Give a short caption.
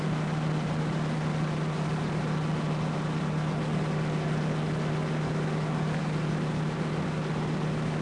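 Air conditioner fan running with a steady hum and even rushing noise.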